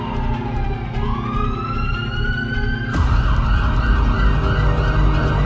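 Ambulance siren wailing, sliding slowly down in pitch and back up, then switching suddenly about three seconds in to a fast yelp of about three to four warbles a second, over a low rumble.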